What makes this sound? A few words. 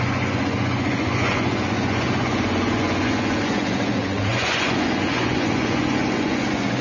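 diesel engine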